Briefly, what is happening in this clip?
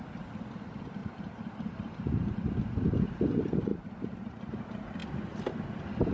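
Car driving, heard from inside the cabin: a steady low road and engine rumble with some wind noise.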